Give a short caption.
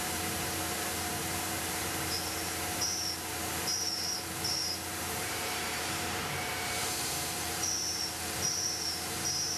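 Tormach PCNC 1100 CNC mill running a small end mill around the teeth of a metal gear, a steady machine note over the hiss of the mist coolant spray.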